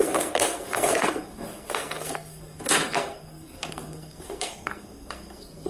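A knife slitting open a thin plastic soda bottle: the plastic cracks and crackles in a run of sharp snaps, loudest in the first three seconds, then fainter clicks as the bottle is handled and the insects start dropping out.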